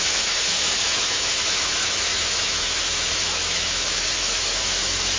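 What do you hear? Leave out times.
A metal spatula clinks and scrapes in a wok over a faint sizzle.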